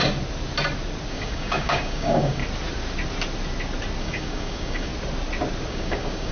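Clicks and a knock from handling the tone arm and reproducer of a 1915 Victrola VV-IX phonograph, sharpest in the first two and a half seconds. Faint light ticks follow, about two a second.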